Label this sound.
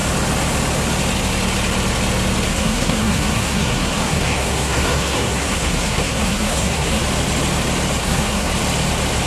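tractor engine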